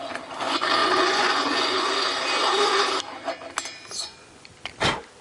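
Hand valve-seat cutter with a 60-degree cutter being turned on its pilot, scraping metal off the exhaust valve seat of a Porsche 911T cylinder head in a rasping, slightly ringing scrape for about three seconds. Then a few light metallic clicks and a knock as the tool is shifted.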